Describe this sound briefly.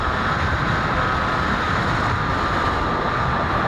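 Electric motor and propeller of a small RC FPV plane, heard from its onboard keychain camera, with wind rushing over the microphone: a steady noisy wash with a faint whine that drifts in pitch as the throttle changes.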